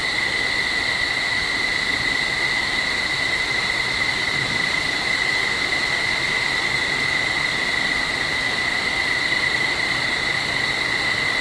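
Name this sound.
insects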